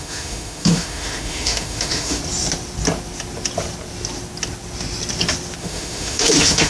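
Scattered small clicks and rustles of people moving and of clothing brushing close to the microphone, with a louder cluster of knocks and rustling about six seconds in.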